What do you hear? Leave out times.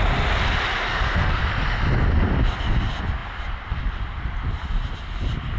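Wind buffeting the microphone, a steady low rumble that gusts up and down. A car drives past on the street.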